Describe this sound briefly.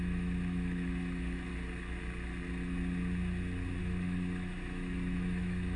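The twin turboprop engines and propellers of a de Havilland Canada DHC-6 Twin Otter, heard from the cockpit, running steadily on final approach.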